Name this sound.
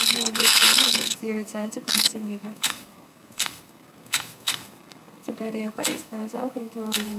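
chip click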